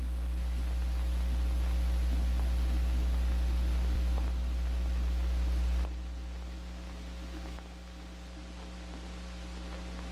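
Steady low hum and hiss of an old 16mm film's optical soundtrack, with no voice on it. The hum drops in level about five and a half seconds in.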